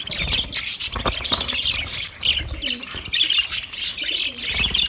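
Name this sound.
budgerigar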